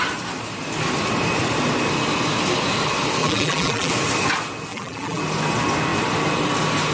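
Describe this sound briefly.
Automatic multi-roll toilet paper and kitchen towel bundling and packing machine running on its conveyor line: a steady, loud mechanical din with a low hum, dipping briefly several times.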